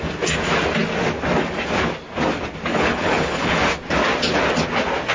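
Fabric shower curtain rustling as it is unhooked from the rod and gathered up by hand, with scattered small clicks.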